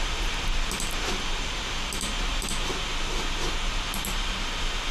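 Computer mouse clicking: about five quick double clicks spread over a few seconds, faint over a steady low hum.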